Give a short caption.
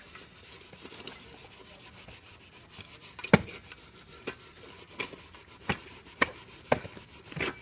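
Heavy knife chopping and shaving the husk of a green coconut to open it: a dozen or so sharp strikes at irregular intervals, over steady scraping of blade on husk.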